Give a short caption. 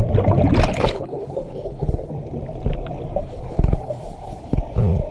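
Scuba divers' exhaled air bubbling out of their regulators underwater.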